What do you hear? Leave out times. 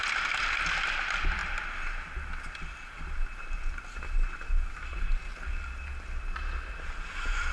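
Hockey skate blades scraping and carving on rink ice, picked up by a helmet-mounted action camera, over a steady low wind rumble on the microphone.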